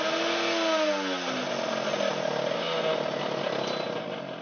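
AMZCHEF countertop blender's motor running with the jug empty, its whine rising and then falling in pitch as the speed knob is turned, then running steadily and easing off near the end.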